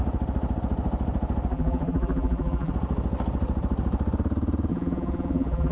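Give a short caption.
Motorcycle engine running steadily at low road speed, heard from the rider's own bike.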